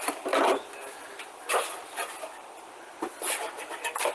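Cardboard model-kit box being handled and its lid lifted off: a few short, quiet scrapes and rustles.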